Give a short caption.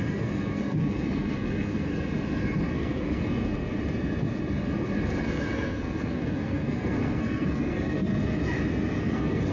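Interior running noise of a Class 357 Electrostar electric multiple unit at speed: a steady rumble with the whine of the traction motors, broken by a few sharp knocks.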